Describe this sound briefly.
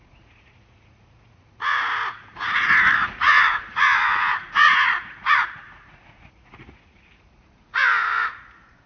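Crows cawing: a quick run of about six harsh caws.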